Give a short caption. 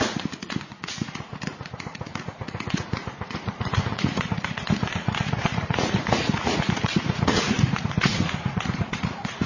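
Gunfire from rifles: many shots throughout, some in quick strings, with men shouting at times.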